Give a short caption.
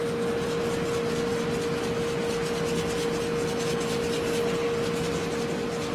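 Soft, repeated rustling and rubbing as dry rub is shaken onto raw ribs on a cutting board, over a steady hum with a light hiss.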